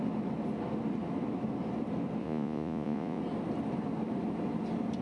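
Airbus A320 cabin noise in flight: a steady drone of engine and rushing air with a constant low hum.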